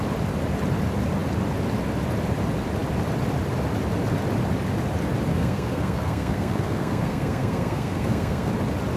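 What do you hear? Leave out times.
Small river flowing, a steady even rush of water.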